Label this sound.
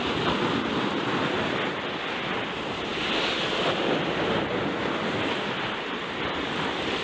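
surf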